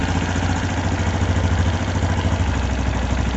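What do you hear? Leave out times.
Suzuki Skydrive scooter's single-cylinder four-stroke engine idling steadily.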